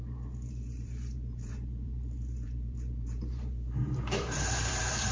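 Double-edge safety razor with a Gillette Nacet blade scraping through lathered stubble in short strokes. About three and a half seconds in, a tap starts running steadily as the razor is rinsed.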